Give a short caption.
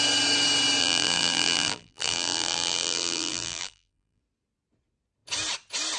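Ryobi cordless drill running in repeated bursts as it drills into the wooden cabinet frames.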